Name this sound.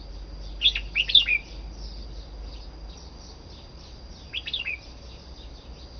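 bulbul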